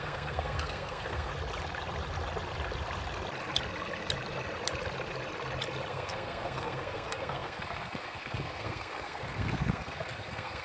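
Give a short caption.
Steady rush and trickle of a shallow stream.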